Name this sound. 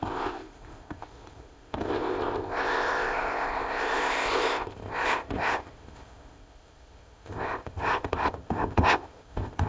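power drill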